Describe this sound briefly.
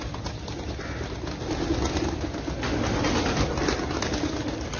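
Flock of domestic pigeons cooing, with wings flapping now and then.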